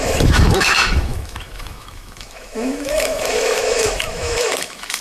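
A sleeping man snoring heavily.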